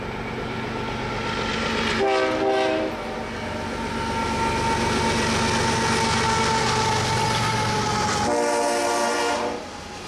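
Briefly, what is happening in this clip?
Freight train approaching and passing, its rumble building.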